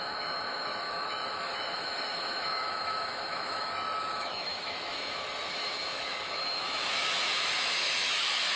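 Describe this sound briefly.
Union Pacific No. 844, a 4-8-4 steam locomotive, hisses loudly as steam blows from its open cylinder cocks while it gets under way.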